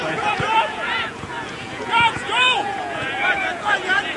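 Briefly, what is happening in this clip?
Voices of footballers and touchline spectators talking and calling out across an open pitch.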